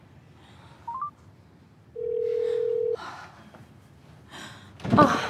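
Smartphone placing a call: three quick rising beeps, then the ringback tone sounding for about a second. It repeats about three seconds later near the end, meaning the line is ringing with no answer yet.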